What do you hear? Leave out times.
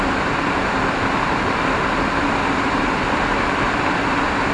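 Steady rush of air over an Ikarus C42 microlight's cockpit as it glides with the engine off and the propeller stopped, with no engine sound.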